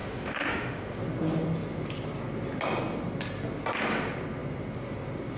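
Several sharp clicks of carom billiard balls during a three-cushion shot: the cue tip striking the cue ball and balls knocking together, the clearest click about three seconds in.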